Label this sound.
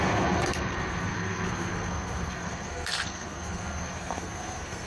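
shells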